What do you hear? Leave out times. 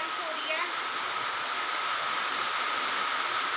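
Heavy rain pouring down steadily onto a flooded flat rooftop, a loud, even hiss.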